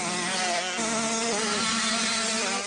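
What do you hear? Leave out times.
Several small racing engines buzzing and revving, their pitch rising and falling.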